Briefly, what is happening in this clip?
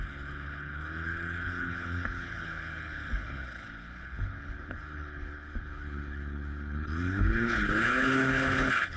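Snowmobile engine running under way, its pitch rising and falling as the throttle is worked.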